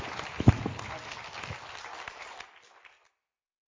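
Audience applauding, with one loud microphone bump about a second in. The clapping thins out after about two and a half seconds, then the sound cuts off to dead silence.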